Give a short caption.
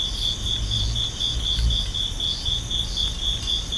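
A faint, steady chorus of night insects calling.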